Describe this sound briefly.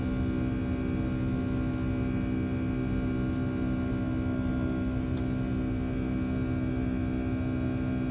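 Boeing 757-200 jet engines at climb power just after takeoff, heard from inside the cabin: a loud steady roar with many steady tones layered through it.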